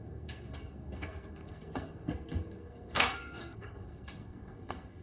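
Small metal clicks and taps as a headset press is put together: compression sleeves and nuts slide and knock on the steel threaded rod. One sharp metallic clink with a short ring comes a little past halfway and is the loudest sound.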